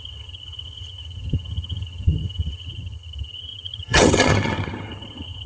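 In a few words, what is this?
revolver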